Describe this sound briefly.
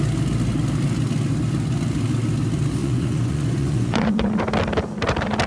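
Twin turbocharged Mercury Racing 1350 engines of a Cigarette 515 powerboat.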